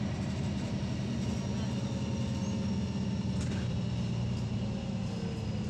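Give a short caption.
MAN NL263 city bus under way, heard inside the cabin: its MAN D2866 inline-six diesel runs loud and steady, with a thin whine that glides in pitch as the bus drives and the ZF automatic gearbox works.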